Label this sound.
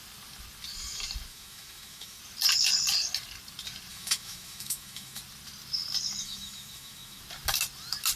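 bird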